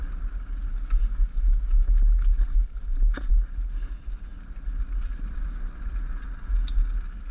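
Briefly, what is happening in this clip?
Mountain bike descending fast on a gravel forest trail: tyre noise over loose stones with scattered rattles and clicks from the bike, under heavy wind buffeting on the microphone.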